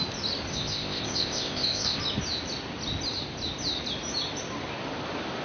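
A small songbird singing a fast run of short, high chirps, each sliding downward, about six a second, breaking off about four and a half seconds in. A few low thumps sound underneath.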